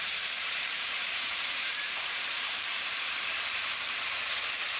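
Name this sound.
frying vegetables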